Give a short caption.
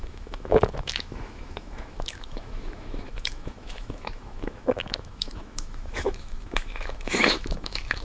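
Close-miked eating sounds of soft chocolate cake with a berry-jam layer: chewing and wet mouth smacks.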